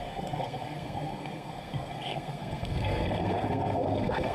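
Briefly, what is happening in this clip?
Scuba regulator breathing heard underwater: a short hiss on each inhale.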